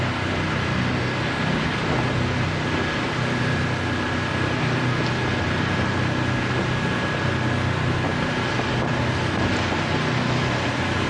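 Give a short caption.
Austal 40 m high-speed catamaran ferry running at about 28 knots: a steady low diesel engine drone under a hiss of rushing water and wind on the microphone.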